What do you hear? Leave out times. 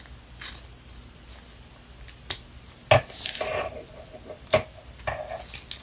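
Plastic parts of a Transformers Studio Series 86 Ratchet action figure clicking and knocking as they are folded and snapped into place by gloved hands. The clicks are scattered and irregular.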